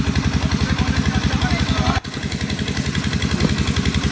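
An engine running steadily close by, a rapid even low throb of about a dozen pulses a second. The sound drops out for a split second about two seconds in.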